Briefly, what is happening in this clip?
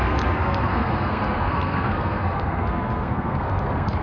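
American goldfinches pecking seed off a concrete surface close by: small, sharp, irregular clicks of beaks on seed and stone.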